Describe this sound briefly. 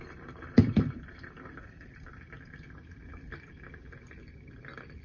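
Coffee dripping through a Kalita wave pour-over dripper into a glass server, with hot water poured from a gooseneck kettle onto the grounds in the later part.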